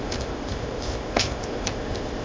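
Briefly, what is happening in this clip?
A tarot deck being shuffled and handled in the hands: faint, irregular soft clicks and taps of cards against each other, over a low steady hum.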